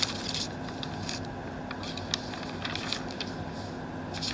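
Scattered rustling and crackling with sharp little clicks: hair being handled and worked at, over a faint steady low hum.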